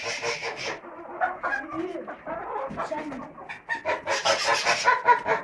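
Chickens clucking and squawking as they are chased about, with two louder stretches of calls, one near the start and one a little past the middle.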